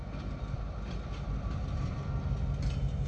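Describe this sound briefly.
Freight train of covered hopper cars rolling slowly past behind a diesel switcher locomotive.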